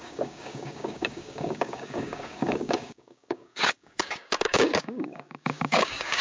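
Small clicks and scrapes of a screwdriver working a screw into a plastic ball track on the underside of a table. About halfway through, a run of loud knocks and clatters as the camera is knocked down and handled.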